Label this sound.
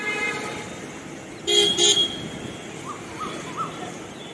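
vehicle horn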